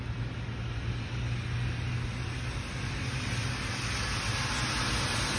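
A car driving past on the wet road, its tyres hissing on the rain-soaked pavement and growing steadily louder toward the end, over a low steady rumble of traffic.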